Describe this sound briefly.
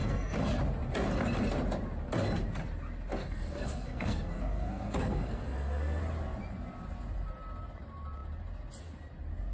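Front-loader garbage truck with a Curotto-Can automated arm: the diesel engine runs steadily, air brakes hiss.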